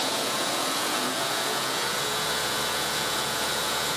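The spindle of a Lagun KMC 717 CNC knee mill runs with no tool in it, and its overhead drive belt is heard with it. The speed shifts over the first two seconds as the RPM is brought down, then it runs steadily.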